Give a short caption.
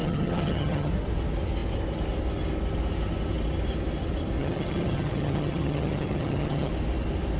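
Combine harvester running steadily while harvesting, heard from inside the cab: a constant low engine and threshing drone.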